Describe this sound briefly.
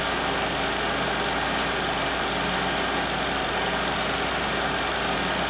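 16 mm film projector running: a steady, unchanging mechanical whir from its motor and film transport.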